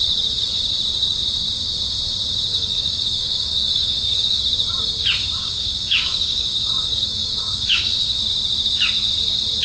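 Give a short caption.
Steady high-pitched insect drone, with a bird calling over it.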